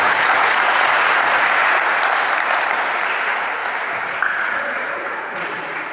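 A crowd applauding, the clapping fading away gradually over the second half, with one sharp tap about four seconds in.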